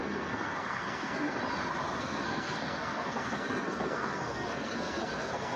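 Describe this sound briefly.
Freight train passing at close range: the steady noise of its cars' steel wheels running over the rails, with hopper, box and tank cars going by.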